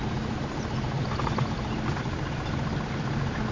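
A boat motor running steadily at low trolling speed: an even low hum under a faint hiss.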